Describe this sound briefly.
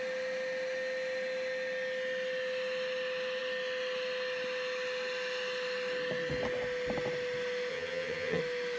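Wet/dry vacuum cleaner running with a steady whine, sucking water out of an underground electrical conduit to draw out a lost pull rope.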